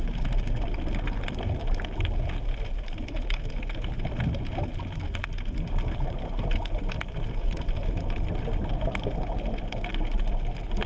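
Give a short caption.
Underwater ambient noise: a steady low rumble with constant crackling clicks.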